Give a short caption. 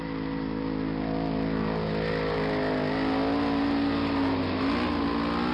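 Small engine of a modified racing riding lawn mower driving over dirt, its pitch rising and falling as the throttle is feathered rather than held wide open.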